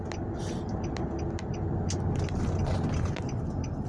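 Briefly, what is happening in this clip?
Car cabin noise.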